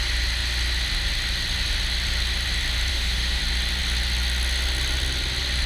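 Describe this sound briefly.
Kitfox light aircraft's piston engine and propeller running steadily under a constant rushing hiss, the engine note changing speed a few times.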